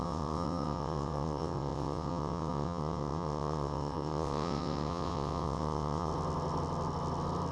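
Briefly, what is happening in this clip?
Blade 350 QX quadcopter's four brushless motors and propellers running, heard close up from its own onboard camera.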